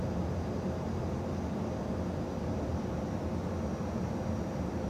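Steady cockpit noise of an Airbus A220-300 on final approach: a constant rush of airflow and engine noise with a low hum, unchanging throughout.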